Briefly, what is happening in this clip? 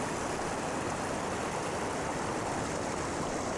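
Steady rush of river water pouring over small rock cascades and waterfalls.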